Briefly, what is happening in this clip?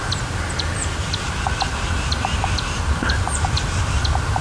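Small birds calling faintly: many short, high chirps scattered throughout.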